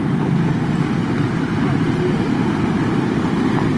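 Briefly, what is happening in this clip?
Steady, even background rumble with no distinct events.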